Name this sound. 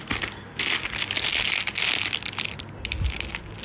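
plastic bag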